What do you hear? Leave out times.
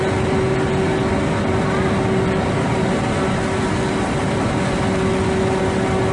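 Hurricane wind. First comes a whistling tone that wavers slightly in pitch, with a few clicks. After a sudden cut, there is a louder, even rush of wind and driving rain with a steady tone underneath.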